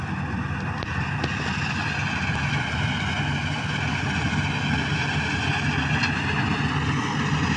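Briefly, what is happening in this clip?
Combine harvester running as it cuts wheat.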